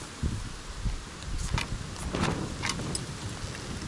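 Uneven low rumble of wind on the microphone, with a handful of sharp clicks and knocks of camp gear being handled in the second half.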